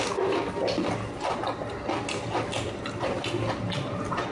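A man chewing a mouthful of dosa, with faint, irregular wet clicks and smacks of the mouth, roughly one or two a second.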